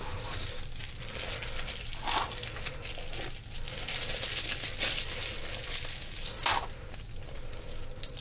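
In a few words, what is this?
packaging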